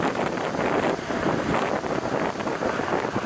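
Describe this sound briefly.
Wind buffeting the camera's microphone: a loud, rushing noise that rises and falls in gusts.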